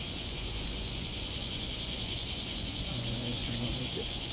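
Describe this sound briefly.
Chorus of cicadas: a steady, high, fast-pulsing buzz.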